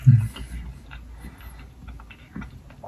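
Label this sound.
chewing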